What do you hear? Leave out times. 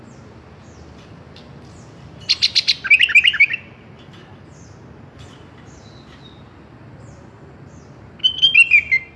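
Sooty-headed bulbul (kutilang) singing.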